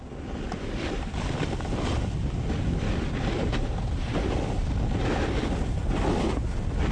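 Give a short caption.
Wind buffeting the action camera's microphone while a snowboard slides and carves over groomed snow.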